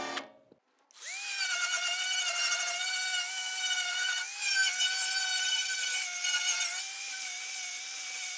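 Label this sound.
angle grinder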